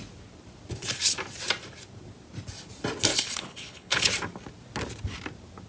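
A sheet of paper rustling and crinkling as it is handled, in several short bursts.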